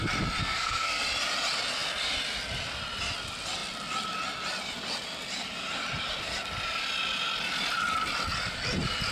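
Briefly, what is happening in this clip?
1:6 scale RC car's 2250KV brushless electric motor and drivetrain whining at speed on a 4S LiPo, the pitch rising and falling with the throttle.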